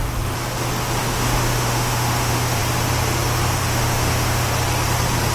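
Steady background hiss with a low, even hum underneath and no distinct events.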